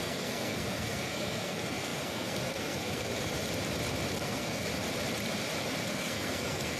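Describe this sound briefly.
Steady roar of wind buffeting the microphone over the wash of surf, with the low rumble rising and falling. Under it, dogs' paws splash and scrape as they dig in wet sand and shallow water.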